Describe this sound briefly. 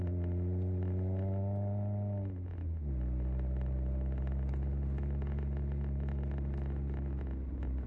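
Car engine heard from inside the cabin.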